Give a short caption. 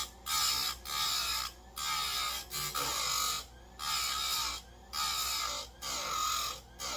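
Electric chainsaw chain grinder's wheel biting into the cutters of a new chainsaw chain, about nine short grinding passes as the top plates are re-angled a little steeper than the factory angle.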